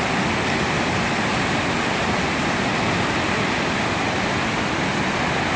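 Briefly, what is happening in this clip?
Floodwater of the New River rushing over Sandstone Falls: a loud, steady rush of whitewater rapids at high water.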